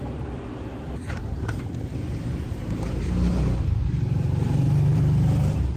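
Handling noise of a phone camera: a fleece sleeve brushes over the microphone, giving a low rumbling that swells twice, with a couple of light clicks about a second in.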